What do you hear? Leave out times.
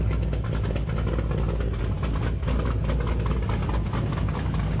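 A car engine idling steadily, low-pitched, with people talking in the background.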